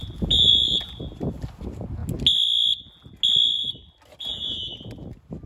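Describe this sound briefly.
Wheelock Exceeder fire alarm horn sounding the temporal-3 evacuation pattern.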